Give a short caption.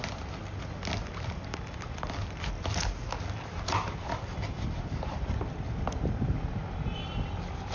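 Busy street ambience: a steady low traffic rumble with indistinct voices, broken by scattered sharp clicks and knocks.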